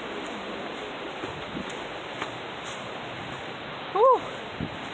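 Steady rushing of waterfall water, with faint steps on a gravel path. A brief voice, rising then falling in pitch, cuts in about four seconds in and is the loudest sound.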